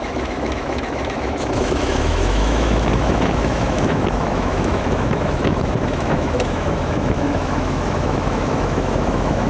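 Van's RV-10's piston engine idling just after start, heard from inside the cockpit with the door open and propeller wash blowing in; it grows louder about one and a half seconds in. A few sharp clicks in the middle.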